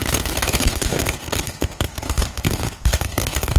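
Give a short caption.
Nico 'Funky Monkey' category F2 fireworks fountain combination burning: a steady hiss of sparks.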